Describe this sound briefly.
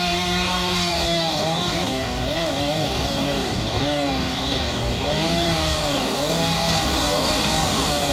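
Chainsaw running and cutting tree limbs, its engine pitch wavering up and down as the chain works through the wood.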